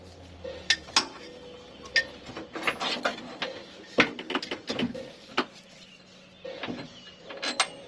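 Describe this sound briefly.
Irregular metallic clicks, knocks and clanks from a new gas shock absorber and its mounting hardware being worked into the rear upper mount of a Chevy Astro/GMC Safari by hand, with rattles and rubbing of parts and tools.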